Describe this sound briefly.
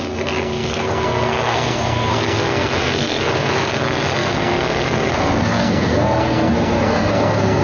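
Engine of a stretched square-body Chevy mega mud truck running hard under load as it drives through a mud bog, with mud and water slinging off its big tires.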